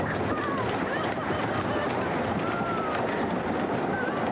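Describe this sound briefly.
Roller coaster car rumbling and rattling along a wooden track at speed.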